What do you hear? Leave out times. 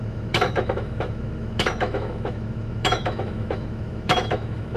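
Automatic drop hammer on a Geoprobe 8040DT direct-push rig striking the drive head, driving a split-spoon sampler out of 3.25 in. casing.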